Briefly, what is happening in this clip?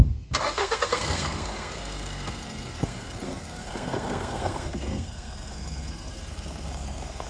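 A thump.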